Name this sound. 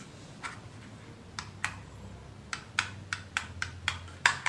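pencil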